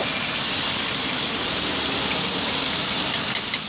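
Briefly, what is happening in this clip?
Paneer cubes and chopped vegetables frying in oil in a steel pan over a gas flame: a steady sizzle.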